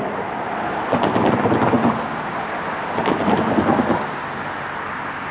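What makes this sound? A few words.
commuter train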